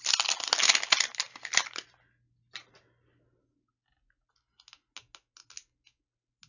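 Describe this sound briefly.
Foil wrapper crinkling and tearing as it is peeled by hand off a Mini Brands capsule ball.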